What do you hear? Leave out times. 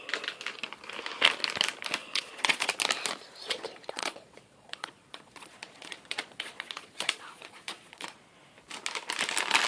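Clear plastic packaging crinkling and crackling as it is snipped with scissors and handled.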